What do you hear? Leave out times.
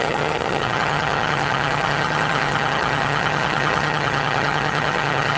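A John Deere utility tractor's diesel engine running steadily while its front loader pulls T-posts out by a chain. Its note changes abruptly in steps a few times.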